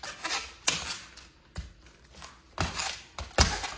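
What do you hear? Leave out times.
A scale-model Plymouth Prowler toy car being crushed under a high-heeled platform sandal: irregular cracks, snaps and clicks of its parts breaking.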